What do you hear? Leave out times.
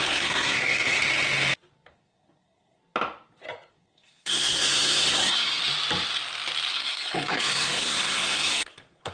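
Power tools cutting an aluminium sheet-metal headlight bracket, in two long steady runs that start and stop abruptly. Between and after them come a few short scraping strokes, like a hand file on the cut edge.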